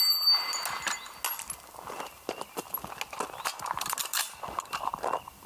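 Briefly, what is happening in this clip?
Shots from a CMMG Guard .45 ACP carbine striking steel plate targets, which ring with a metallic tone after the hits.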